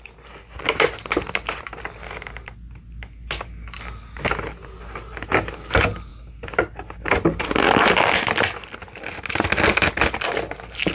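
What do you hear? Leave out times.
Plastic packaging crinkling and rustling in irregular bursts, with scattered sharp clicks, as the twist ties holding an action figure in its plastic tray are cut and the figure is worked free.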